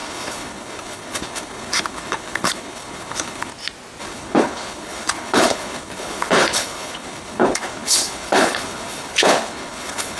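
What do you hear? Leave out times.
Footsteps on a hard floor.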